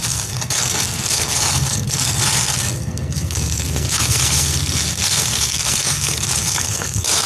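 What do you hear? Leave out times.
Dry, grainy sand-cement lumps crumbled between bare fingers, the grains sifting and crackling onto crinkly paper and into a plastic basin, with the paper crinkling as it is handled.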